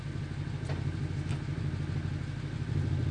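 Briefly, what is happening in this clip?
BMW 550i Gran Turismo's twin-turbo V8 with its muffler deleted, running steadily from cold, heard close to the exhaust tip as a deep low rumble.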